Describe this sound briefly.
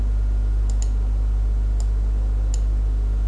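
Computer mouse clicking.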